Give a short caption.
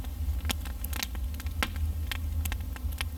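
Campfire crackling: irregular sharp pops and snaps from burning firewood that is wet inside, over a low steady rumble.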